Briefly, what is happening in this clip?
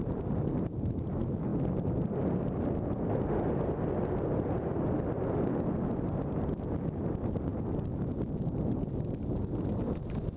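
Longboard wheels rolling over an asphalt path.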